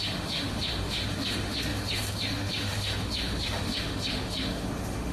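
A songbird singing a fast series of down-slurred whistled notes, about three a second, that stops about four and a half seconds in.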